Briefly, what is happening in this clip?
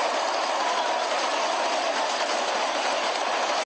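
Heavy rain pouring down in a storm.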